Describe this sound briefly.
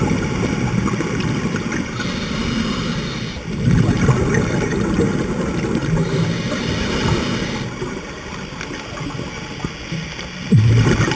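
Scuba diver breathing through a regulator underwater.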